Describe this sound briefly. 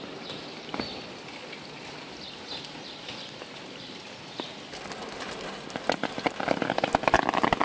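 Rain pattering on wet asphalt, with individual drops ticking.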